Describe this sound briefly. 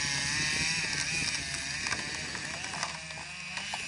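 John Deere Timberjack 1110D forwarder's diesel engine running under hydraulic load as its crane works, the engine pitch rising and falling with the load.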